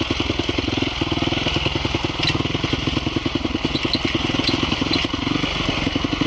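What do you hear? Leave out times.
Off-road motorcycle engine running steadily under way, heard from on the bike, its rapid firing pulses continuous.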